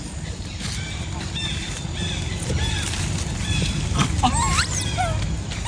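High-pitched animal calls: a string of short chirps and squeaks, then several quick rising squeals near the end, over a low steady rumble.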